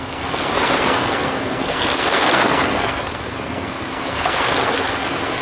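Rushing ocean water noise that swells and fades about every two seconds, with a faint steady low hum underneath.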